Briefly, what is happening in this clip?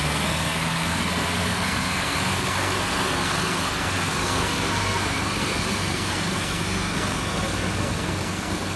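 Tractor diesel engines working hard in a tug-of-war.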